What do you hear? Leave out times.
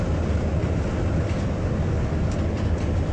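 Steady low drone of engine and road noise inside the cabin of a 1970 Buick Estate Wagon with its 455 V8, cruising on the highway while towing.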